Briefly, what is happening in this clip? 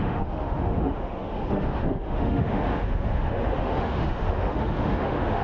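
Rushing wind from a paraglider's flight buffeting an action camera's microphone, surging and easing in gusts, with a few brief knocks.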